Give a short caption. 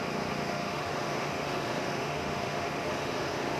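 Engine of a homemade band sawmill running steadily.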